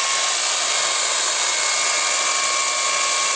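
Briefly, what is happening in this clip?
Turbine engine of a large RC scale Sikorsky S-64F Skycrane model helicopter running steadily as it hovers: a high, steady whine over a loud hiss.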